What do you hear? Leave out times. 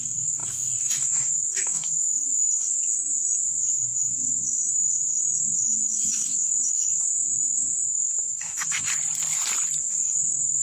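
A steady, high-pitched insect chorus.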